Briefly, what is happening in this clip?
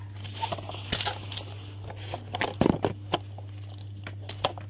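Plastic toy trucks being handled and moved on a foam play mat.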